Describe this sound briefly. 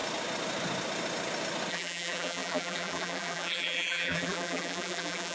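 Steady low hum of road vehicles idling at the closed crossing.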